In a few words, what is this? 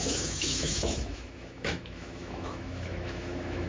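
running water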